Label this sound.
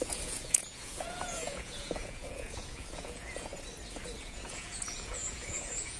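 birds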